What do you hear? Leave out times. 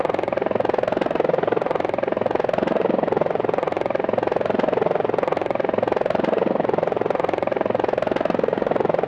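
Helicopter in flight: steady rotor and turbine noise with an even, fast pulsing of the blades.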